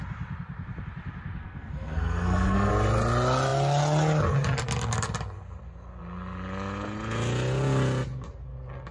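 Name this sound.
car engine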